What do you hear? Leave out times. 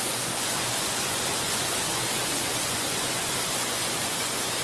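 Steady rain falling in forest, a constant even hiss that cuts in abruptly.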